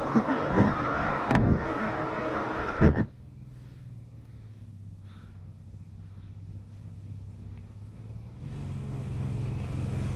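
Royal Enfield Bullet's single-cylinder motorcycle engine running on a rough, rocky track. For about the first three seconds it is loud, with sharp knocks and rattles. Then it drops suddenly to a quieter steady engine note, which grows louder again over the last couple of seconds.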